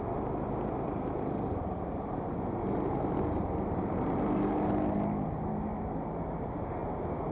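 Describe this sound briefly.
Steady rumble of wind and road noise from riding an automatic scooter through city traffic, with the scooter's engine and passing vehicles mixed in.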